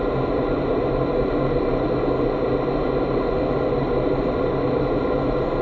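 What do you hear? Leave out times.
Steady rush of air in an indoor skydiving wind tunnel's flight chamber, the tunnel's fans running constantly with a few steady tones hanging over the noise.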